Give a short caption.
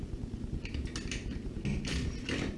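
Bolt carrier of a Tokyo Marui M4A1 MWS gas blowback airsoft rifle being drawn out of the upper receiver: a series of sharp clicks and knocks with short scrapes of parts sliding against each other.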